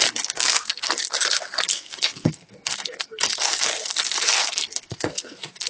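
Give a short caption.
Crinkling and tearing of 1986 Fleer trading-card pack wrappers handled and ripped open by hand, in irregular bursts of crackle.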